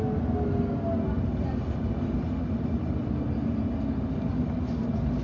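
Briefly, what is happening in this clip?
Interior of a Sydney Trains Millennium electric train slowing into a station: a steady rumble of the running train.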